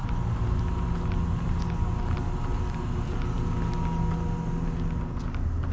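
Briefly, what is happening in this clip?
Outdoor ambience dominated by a steady low mechanical hum at a few fixed pitches, with a faint higher tone and scattered faint clicks over it.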